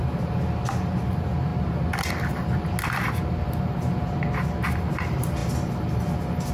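Light, scattered clicks and taps as string cheese sticks are pulled from a bunch and laid into a glass baking dish between dry manicotti shells, over a faint steady hum.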